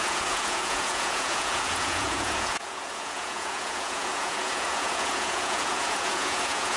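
Steady rain falling on plants and foliage, an even hiss. The level drops suddenly about three seconds in, then slowly builds back up.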